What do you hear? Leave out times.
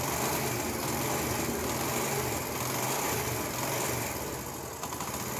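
Honda CD70's small four-stroke single-cylinder engine running steadily just after starting, circulating oil through a newly fitted oil cooler whose return pipe is left open so the oil can flow out.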